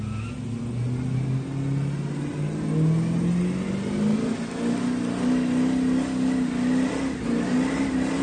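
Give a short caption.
Old American sedan's engine doing a burnout.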